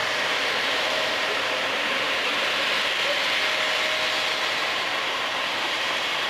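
Embraer 175 airliner's twin GE CF34-8E turbofan engines running at taxi power as it taxis, a steady rushing jet noise with a faint steady tone.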